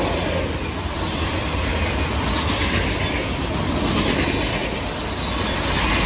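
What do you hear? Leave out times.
CSX freight train of autorack cars rolling past close by: a steady loud rumble of steel wheels on rail.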